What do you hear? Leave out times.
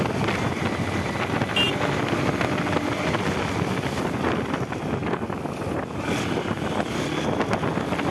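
Motorcycle running at road speed, its engine note drifting gently up and down with the throttle under heavy wind noise on the microphone.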